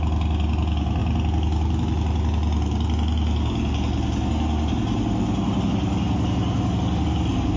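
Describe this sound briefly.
Harley-Davidson Dyna's V-twin engine idling steadily through a Bassani Road Rage 3 two-into-one exhaust.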